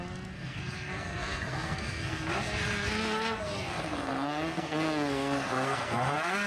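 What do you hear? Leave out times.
Trabant 601 rally car's two-stroke twin-cylinder engine revving hard.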